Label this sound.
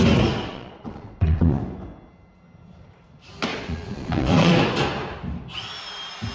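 drill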